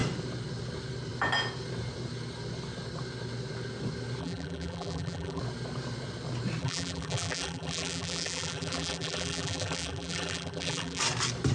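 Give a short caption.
Kitchenware clinking and clattering.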